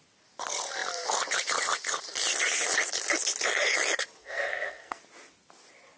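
Mock eating noises made by mouth: breathy, crackly chomping and munching for about three and a half seconds, starting about a second in, then a softer bit of munching.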